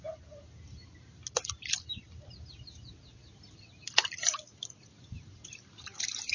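Small water splashes and drips: a few short ones about one and four seconds in and a denser run near the end, as handfuls of homemade groundbait are dropped into the river beside the boat.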